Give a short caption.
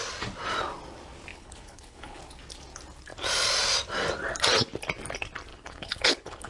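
Close-up eating sounds of a braised sheep's head in chili sauce being pulled apart by hand and chewed.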